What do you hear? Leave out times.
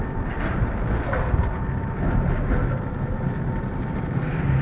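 Tram running along street track, heard from inside the passenger car: a steady low rumble of wheels on the rails with a thin steady whine over it and a few light knocks.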